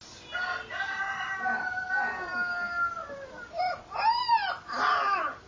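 A rooster crowing: one long call that slowly falls in pitch, followed by a few short rising-and-falling calls.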